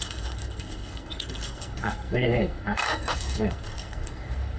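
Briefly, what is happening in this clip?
Small number slips being stirred by hand in a ceramic bowl, rattling and clicking against the china.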